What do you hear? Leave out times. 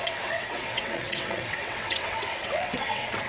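Soft wet squelching and smacking of bare hands rubbing a sticky molasses marinade into the skin of a raw whole chicken in a metal pan. It is broken by a few sharper clicks.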